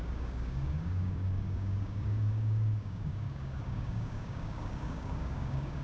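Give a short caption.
Road traffic.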